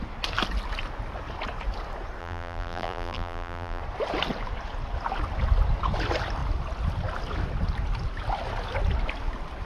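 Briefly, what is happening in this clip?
Wind buffeting the microphone over open water: a steady low rumble with a hiss of moving water, broken by a few short, sharp noisy sounds.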